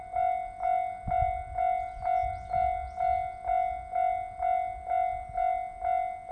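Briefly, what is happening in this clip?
Japanese railway level-crossing warning bell ringing steadily while the crossing is active.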